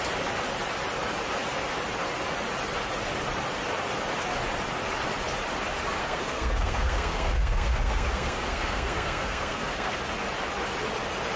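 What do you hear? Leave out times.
Steady rain falling, an even hiss with no pauses.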